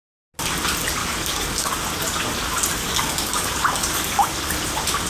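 Silence for about a second, then the dripping and trickling of water in a storm drain: a steady wet hiss with scattered drops plinking now and then.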